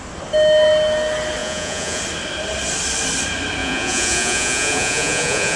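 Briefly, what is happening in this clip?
Kintetsu 7000 series electric train pulling out of the station.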